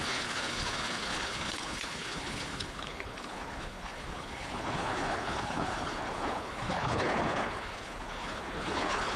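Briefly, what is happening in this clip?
Small sea waves breaking and washing up a sandy beach.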